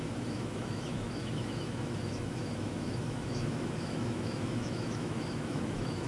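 Wren nestlings calling from inside a wooden nest box: a faint, high chirp repeated about three times a second, the young near fledging.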